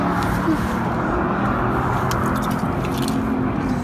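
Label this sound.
car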